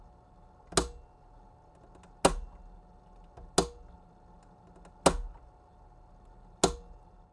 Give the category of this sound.
Sound effects > Other mechanisms, engines, machines